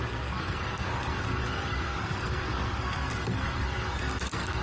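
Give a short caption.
Small plastic clicks and taps as Mini Verse miniature toy food pieces and packets are handled.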